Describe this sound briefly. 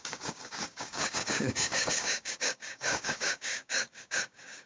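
A person breathing fast and unevenly.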